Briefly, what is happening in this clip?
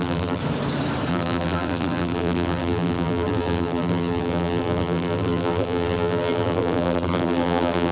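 Military vehicles driving along a dirt track: a WWII jeep's engine with more vehicles following.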